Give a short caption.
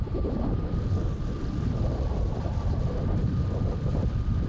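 Rushing airflow of a hang glider in flight buffeting the microphone: a loud, steady low rumble, with a faint, steady high tone running through it.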